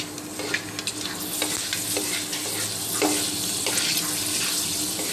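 Whole spices (nigella and fenugreek seeds, bay leaves and dried red chillies) sizzling in hot mustard oil in a wok while a wooden spatula stirs and scrapes them: the tempering stage of the dish. The hiss grows louder about one and a half seconds in, with scattered sharp clicks throughout.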